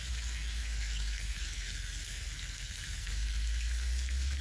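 Lakeshore ambience: a steady low rumble that swells briefly past the middle, under a faint crackling hiss of tiny ticks.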